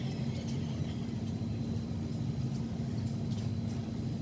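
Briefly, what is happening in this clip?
Supermarket background: a steady low hum along a refrigerated aisle, with scattered faint voices.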